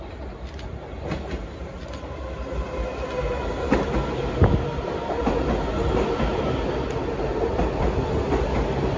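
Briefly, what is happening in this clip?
Washington Metro train pulling into the station. It grows louder as it approaches.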